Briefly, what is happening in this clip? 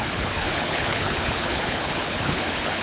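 Ocean surf breaking and washing over a rocky shore, a steady rushing wash.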